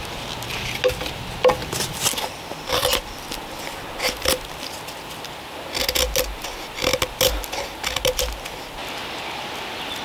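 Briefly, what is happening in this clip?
Hatchet chopping and splitting kindling on a log.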